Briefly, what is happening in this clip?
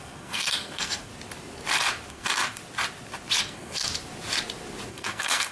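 Plastic layers of a Cube4You 3x3x7 cuboid puzzle being turned quickly by hand while scrambling it.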